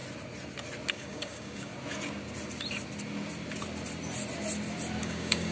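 Bristle brush scrubbing oily steel tubing on a pressure washer's frame with a diesel-and-soap mix: soft scratchy rubbing with a few light clicks, mostly in the first half.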